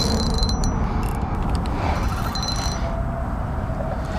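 Fishing reel being worked against a hooked striped bass: short spells of a thin, high mechanical whine with clicking from the reel, near the start and again about two and a half seconds in, over a steady low rumble.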